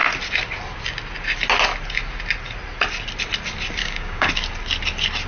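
Stone pestle (ulekan) pounding raw chillies, shallots and garlic in a clay cobek mortar: four sharp knocks about a second and a half apart, with lighter taps between.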